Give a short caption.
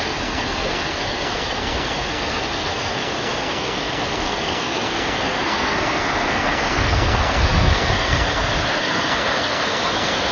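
Small woodland stream cascading over mossy rocks.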